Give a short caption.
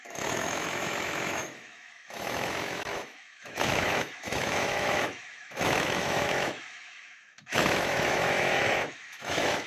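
Budget 5 kg electric demolition breaker hammer chiselling a hole into a brick wall.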